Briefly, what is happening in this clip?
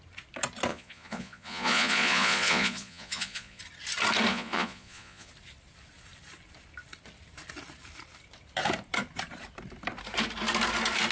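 Metal kitchenware being handled.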